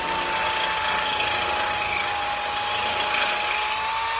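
Handheld power tool running at a steady speed on the rusty sheet steel of a truck door: a steady high whine over a harsh hiss. It is cutting free the rivets and hidden spot welds that hold the rotten door bottom.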